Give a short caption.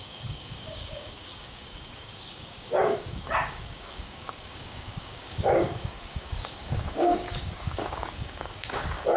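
A steady, high insect drone.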